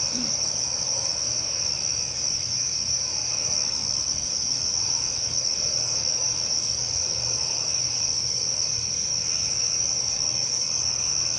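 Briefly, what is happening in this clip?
Night insect chorus: a steady, unbroken high-pitched trill.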